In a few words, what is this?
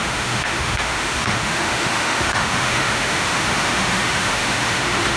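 hiss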